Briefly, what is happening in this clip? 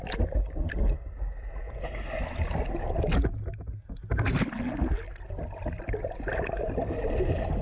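Water rushing and gurgling past an underwater camera, with a steady low rumble underneath and scattered sharp clicks.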